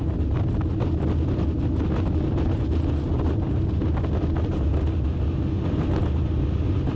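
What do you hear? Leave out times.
Boat motor running steadily at speed, a constant low rumble with wind buffeting the microphone.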